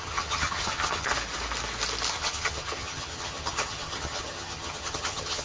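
Diamond-painting kit materials being handled: soft rustling and crinkling of a canvas and plastic packaging, with scattered small clicks.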